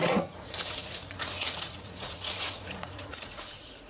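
Dry crinkling and crackling of something brittle being handled: a quick run of light crackles for a couple of seconds, fading away near the end.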